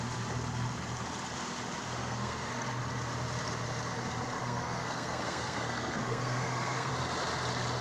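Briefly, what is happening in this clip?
Small motorboat's engine running steadily, a low hum under wind and water noise.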